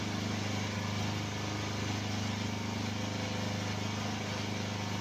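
Hydraulic tyre press's power unit running with a steady, unchanging hum while the ram forces a solid forklift tyre down onto its rim.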